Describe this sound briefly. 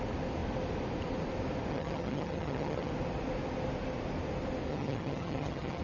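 Steady machine-like drone with a low hum and a steady mid-pitched tone.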